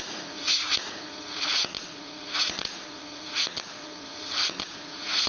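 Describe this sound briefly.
MIG/MAG welding arc with the wire feed set too slow for the voltage.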